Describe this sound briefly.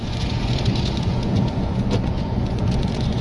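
Inside a moving car on a wet road.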